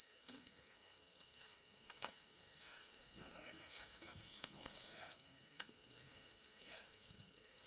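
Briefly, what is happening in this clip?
Steady, shrill chorus of insects droning without a break.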